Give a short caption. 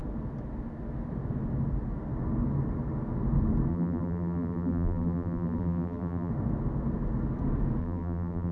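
Steady low road noise heard from inside a moving car.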